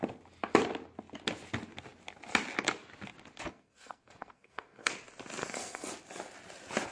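A toy's clear plastic blister pack and cardboard backing crinkling and tearing as they are pulled apart by hand, in a run of irregular crackles and rustles.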